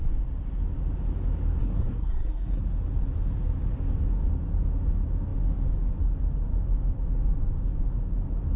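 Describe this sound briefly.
Steady low rumble of a moving vehicle, road and wind noise, with a few faint clicks.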